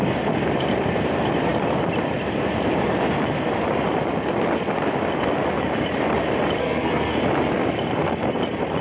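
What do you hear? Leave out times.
Wind rushing over the microphone of a moving motorcycle, mixed with its engine and road noise.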